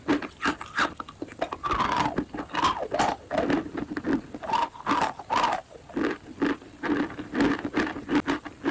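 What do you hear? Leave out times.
Close-miked chewing of a mouthful of eating chalk.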